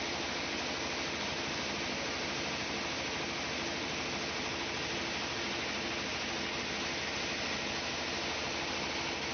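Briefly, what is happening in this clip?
Large log band saw running steadily, its blade sawing a trembesi (rain tree) log fed past on a rail carriage.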